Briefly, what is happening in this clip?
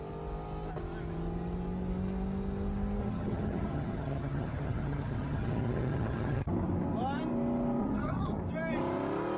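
A car engine under hard acceleration, pitch climbing steadily through each gear and dropping back at each upshift, several times over, with wind and road noise, heard from inside a moving car.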